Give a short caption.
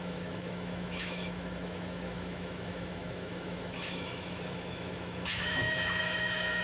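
Steady low hum in the restroom of a Long Island Rail Road M7 electric railcar, with a few short mechanical noises.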